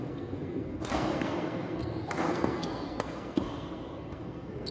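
Badminton racket strings striking a shuttlecock in a doubles rally: about five sharp hits, roughly one a second, with a few short squeaks and a steady murmur in a large echoing hall.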